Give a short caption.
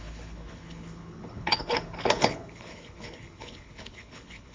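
Steel parts of a silent-bloc extraction kit clinking and scraping against each other and the suspension arm as they are fitted.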